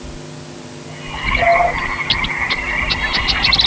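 Wildlife ambience of frogs calling and insects chirring, coming in about a second in with high rapid ticks that grow busier toward the end.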